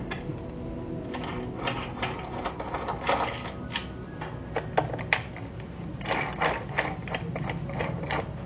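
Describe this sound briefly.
Irregular light clicks and taps of metal tools and small bike parts being handled while a mountain bike's stem is fitted and its bolts are turned with a hex key, over a low steady hum.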